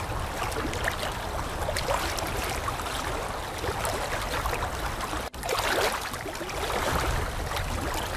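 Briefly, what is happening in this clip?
Aquarium air-driven sponge filter bubbling, with water gurgling and splashing where the bubbles break the surface: a steady watery wash that swells louder now and then.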